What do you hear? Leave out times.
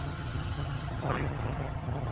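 Wind rushing over the microphone of a 3000-watt DIY electric bike ridden at high speed, with a steady thin whine from its motor.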